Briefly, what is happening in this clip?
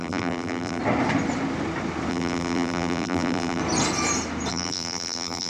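Tata Hitachi crawler excavator digging broken rock: its diesel engine runs steadily under load while the bucket knocks and scrapes through the stone.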